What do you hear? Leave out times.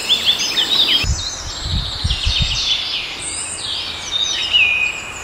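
Wild songbirds singing, several chirping and trilling songs overlapping.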